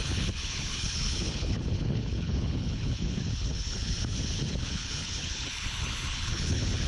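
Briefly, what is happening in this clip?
Wind rushing over the microphone during a zipline ride, with a faint whine from the trolley wheels running along the steel cable.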